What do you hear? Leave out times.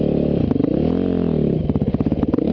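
Honda CRF450R dirt bike's single-cylinder four-stroke engine revving up and down over and over under riding load, with clattering knocks from the bike over rough ground. Muffled, as heard from a helmet-mounted camera.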